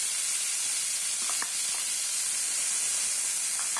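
Cooked sweet corn kernels sizzling in hot oil in a non-stick frying pan with onion and curry leaves, just added: a loud, steady, high hiss. A few faint clicks sound about one and a half seconds in and again near the end.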